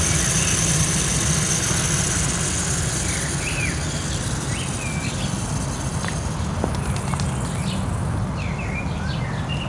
inside the park, various watering installations nearby, some of them sort of disfunctional, but running...
(Sony PCM D50 internal mics)